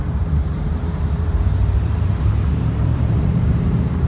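Steady low rumble of a motor vehicle engine, with a faint steady hum above it.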